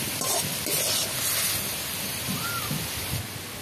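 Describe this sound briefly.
Fish curry sizzling in a hot iron karahi while a steel ladle scoops it out, scraping the pan.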